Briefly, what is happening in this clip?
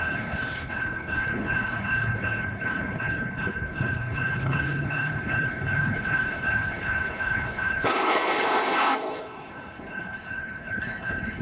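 Air horn of a BNSF diesel locomotive leading a coal train, sounding three blasts.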